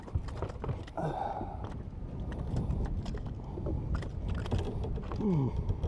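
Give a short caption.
A freshly landed speckled trout flopping on a boat deck.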